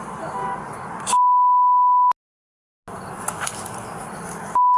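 Two censor bleeps, each a steady 1 kHz tone about a second long, edited in to blank out spoken words, with the audio cut to dead silence after each one. The first comes about a second in and the second near the end, with steady background noise between them.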